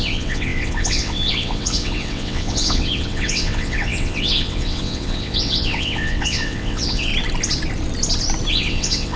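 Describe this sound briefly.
Several wild birds singing, a dense run of short high chirps and trills overlapping one another, over a faint steady low background rush.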